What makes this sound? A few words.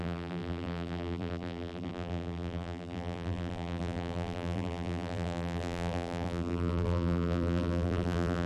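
ocean surf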